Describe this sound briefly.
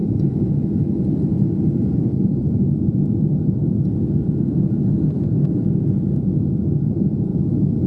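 Boeing 777-300ER cabin noise in the climb after takeoff: the GE90 turbofans and airflow heard from inside the passenger cabin as a loud, steady, low drone with a faint steady whine over it.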